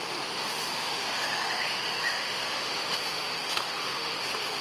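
Forest ambience: a steady high insect drone, with a few faint short chirps and a couple of light clicks.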